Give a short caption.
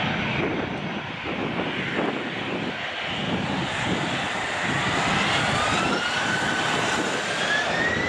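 Airbus A321 jet engines spooling up for takeoff.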